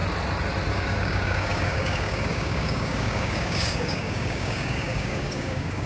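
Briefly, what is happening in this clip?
Heavy truck engine running.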